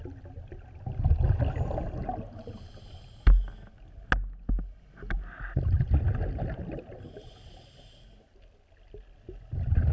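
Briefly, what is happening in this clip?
Scuba breathing through a regulator underwater: a short hiss of inhalation.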